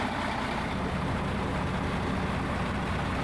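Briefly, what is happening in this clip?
Freightliner M2 SportChassis hauler's Mercedes-Benz diesel engine idling steadily.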